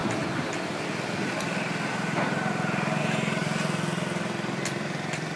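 Street traffic noise with a motor vehicle's engine running close by, its low hum growing stronger about halfway through, and a few sharp taps. The sound cuts off abruptly near the end.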